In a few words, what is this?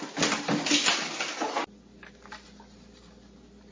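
banging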